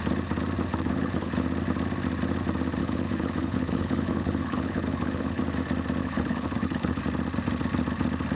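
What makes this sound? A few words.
lawnmower engine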